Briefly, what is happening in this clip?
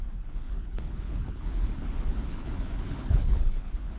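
Steady low rumble inside a bus cabin on a rain-soaked road: engine and tyre noise.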